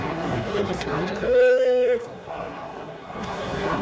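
A few sharp clicks of pool balls about a second in. Then a single steady horn-like tone is held for under a second and cuts off suddenly; it is the loudest sound, over crowd chatter.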